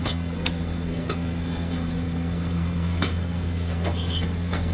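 A vehicle engine running steadily with a low, even hum, with scattered light clicks and taps over it.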